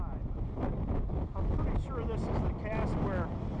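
Strong wind buffeting the microphone in a steady low rumble, with a man's voice partly buried under it.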